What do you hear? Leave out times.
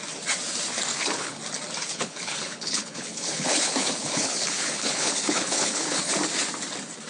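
Ferret digging and scrabbling in a box of foam packing peanuts: a steady rustling and scratching of the peanuts and cardboard.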